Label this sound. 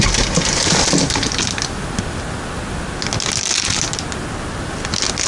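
plastic bag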